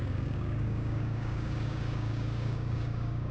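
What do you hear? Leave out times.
Kawasaki Mule Pro-MX side-by-side's single-cylinder engine running steadily as the machine drives along, heard from the driver's seat.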